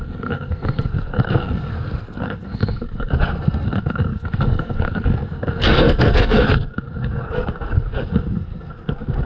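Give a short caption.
A stand-up paddleboard being paddled: water sloshing at the board's nose and paddle strokes in the water, under a rough rumble of wind on the camera microphone.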